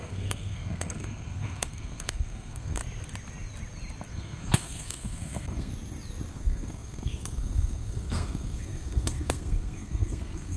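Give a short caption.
Wood fire crackling inside a makeshift stove built from a washing-machine drum: scattered sharp pops over a low rumble of flame.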